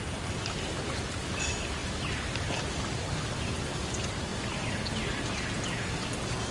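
Steady outdoor background noise with faint, short, high falling chirps now and then.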